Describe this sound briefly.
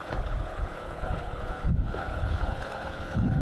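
Small single-cylinder motorcycle running as it rides up a loose, stony dirt track, with stones clicking and crunching under the tyres.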